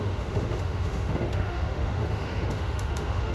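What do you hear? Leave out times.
Electric commuter train running on the line, heard from inside the front cab.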